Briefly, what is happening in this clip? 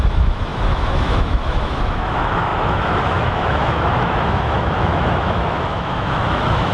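A river in spate rushing through the arches of a stone bridge, a steady noise of churning white water.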